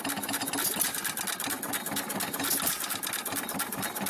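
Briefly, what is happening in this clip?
1925 Baker Monitor 1¼ hp hit-and-miss pump jack engine running: a steady rapid clatter.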